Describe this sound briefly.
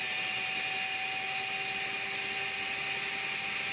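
Eurocopter EC120 Colibri's turboshaft engine and rotor running up on the ground, heard from inside the cockpit.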